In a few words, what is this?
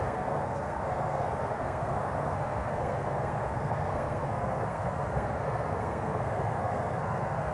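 train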